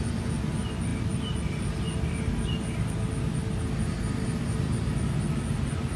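Steady low outdoor rumble, like wind or distant traffic, with a few faint high chirps over it.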